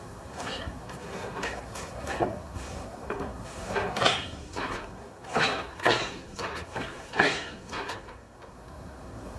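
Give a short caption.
Truck-mounted borewell drilling rig running steadily while drilling.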